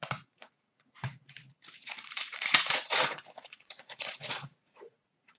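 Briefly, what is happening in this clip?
A trading card pack's wrapper being torn open and crinkled by hand: a few sharp crackles.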